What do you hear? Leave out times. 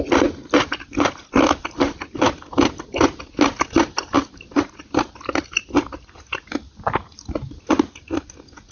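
Close-miked mukbang eating of jjamppong.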